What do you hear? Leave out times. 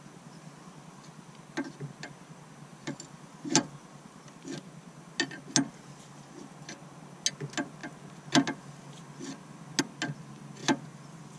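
Irregular sharp clicks and knocks of hand tools and parts being handled during repair work.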